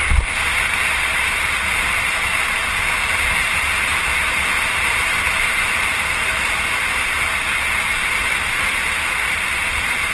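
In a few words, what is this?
wind noise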